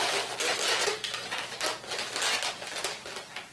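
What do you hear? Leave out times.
Inflated latex modelling balloons rubbing against each other and against the hands as the twisted segments are pressed into place.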